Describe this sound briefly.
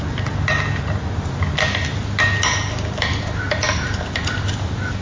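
Light metallic clicks and clinks, irregularly spaced, from a hand tool working the bolts out of a marine sea pump's rear housing and the bolts being handled, over a steady low hum.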